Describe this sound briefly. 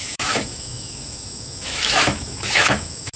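Steady high-pitched chorus of insects.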